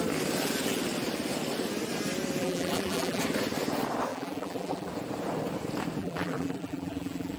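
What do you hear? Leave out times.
Dirt bike engine revving hard with rising and falling pitch as it is ridden around a motocross track.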